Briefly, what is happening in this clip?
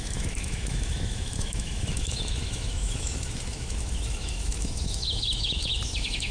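Campfire crackling, with scattered sharp pops from the burning wood over a steady low rumble.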